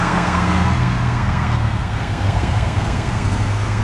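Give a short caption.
Street traffic at a city intersection: cars passing and waiting at the lights in a steady hum.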